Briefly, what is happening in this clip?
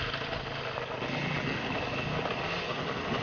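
Off-road riding noise on a dirt trail.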